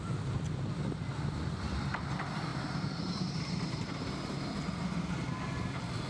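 Bombardier Flexity 2 tram passing close by, a steady rumble of its wheels on the rails, with a high whine coming in from about halfway through.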